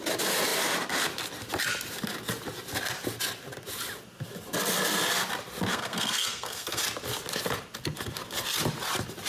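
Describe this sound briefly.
A corrugated cardboard roll-in tray being folded by hand: the sides are creased, rolled in and pushed into place.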